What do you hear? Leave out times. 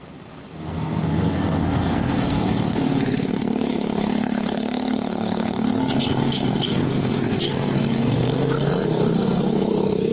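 Trucks passing close on a road with their engines running and horns honking.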